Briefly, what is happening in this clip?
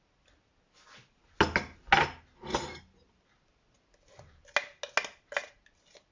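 A metal spoon scraping and clinking against the glass jar of a small electric chopper and a ceramic bowl, scooping out a blended chili, garlic and coriander-root paste. The clinks come in several short spells.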